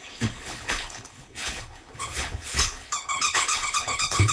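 Gift-bag paper rustling, then about three seconds in the squeaker inside a plush teddy toy squeaked rapidly many times.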